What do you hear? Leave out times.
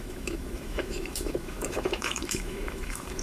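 Close-miked biting and chewing of a flaky croissant filled with whipped cream, with many small crisp crackles from the pastry over soft wet mouth sounds.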